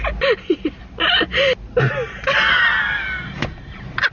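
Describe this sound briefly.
Two women laughing uncontrollably in short, breathy bursts.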